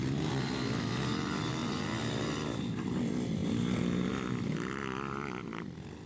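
Several pit bikes' small single-cylinder four-stroke engines revving hard and dropping back as they race around a dirt track. The engine notes rise and fall repeatedly, briefly fading about five and a half seconds in before getting louder again.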